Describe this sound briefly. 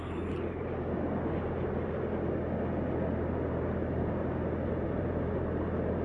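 Mountain stream rushing and splashing over rocks close by.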